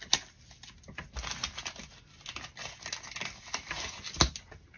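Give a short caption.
Foil wrapper of an Upper Deck Series One hockey card pack being torn open and crinkled, with cards being handled. The crinkling and tearing come and go, with a few sharp clicks.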